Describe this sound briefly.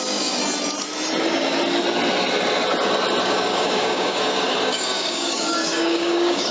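Portable table saw running and ripping a wooden floorboard fed on edge, to bring it to an even thickness: a steady saw-through-wood noise with a faint motor tone.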